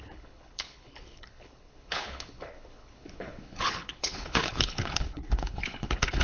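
Small eating and table-handling noises: scattered clicks and short rustles of people eating and moving things at a table. They grow busier and louder over the last three seconds, with a few dull low bumps.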